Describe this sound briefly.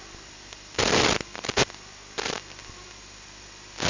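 Static from an analog FPV video receiver.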